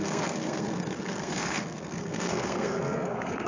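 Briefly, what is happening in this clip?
Black plastic bin bag rustling and crinkling as it is handled.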